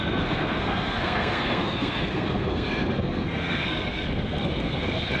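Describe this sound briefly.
Boeing 727-200's three Pratt & Whitney JT8D turbofans running at taxi power.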